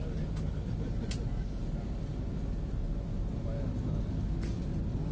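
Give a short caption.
Pilot boat running at speed: a steady low engine rumble under rushing wake water, with short crackles from spray or wind.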